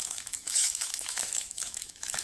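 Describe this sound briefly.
Foil wrapper of a Topps Bundesliga Chrome trading-card pack crinkling as it is handled and torn open, a dense run of irregular crackles.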